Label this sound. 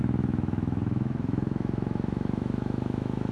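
vehicle engine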